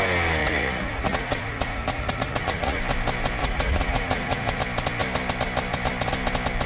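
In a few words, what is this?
motorcycle engine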